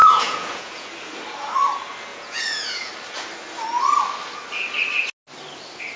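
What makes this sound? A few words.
bird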